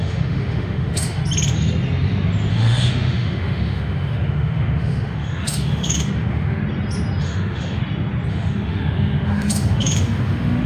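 Birds chirping in short, sharp calls every few seconds over a steady low rumble.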